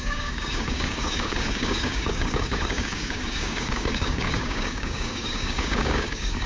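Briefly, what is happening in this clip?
Mountain bike riding over a rocky jeep trail: steady wind rumble on the action-camera microphone, with the bike's chain and tyres rattling and clicking over rock.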